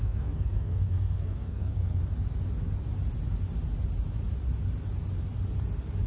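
Steady, high-pitched chorus of insects droning without a break, over a low, steady hum.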